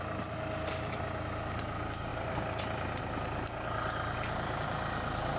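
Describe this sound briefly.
Başak farm tractor's diesel engine running as it tows a loaded wood trailer over rough, brush-covered ground, working harder in two long spells.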